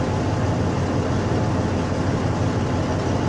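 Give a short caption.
Mobile crane truck's engine running steadily while the crane holds a tower section on its hook.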